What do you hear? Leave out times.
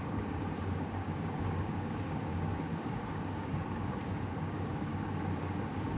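Paper pages of a comic digest being turned by hand, giving a few soft rustles, over a steady low background rumble.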